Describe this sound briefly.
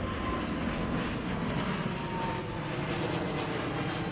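Boeing 777-200LR's twin GE90 turbofan engines at takeoff thrust, from the run down the runway through lift-off and climb-out overhead.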